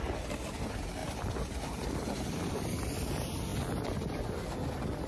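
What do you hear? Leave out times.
Steady open-air rush on a phone microphone, with faint, distant shouts from people sledding down a snowy hill.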